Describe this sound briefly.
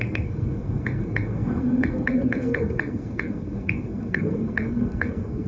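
Key-press clicks from a Samsung Galaxy J2's on-screen keyboard as a word is typed.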